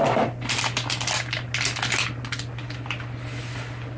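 Clear plastic bag of multimeter test leads crinkling in a hand as it is put down on a table: a scatter of short, faint crackles that die away about halfway through.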